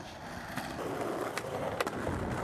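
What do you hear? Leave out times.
Skateboard wheels rolling on concrete.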